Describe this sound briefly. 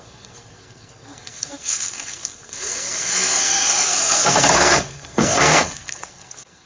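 Power drill fastening the wooden wall panels of a shed under construction.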